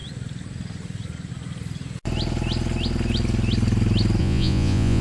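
A motorbike engine running low and steady, growing louder as it approaches, under a bird's short rising chirp repeated about six times. The sound jumps up in level at a cut about one and a half seconds in.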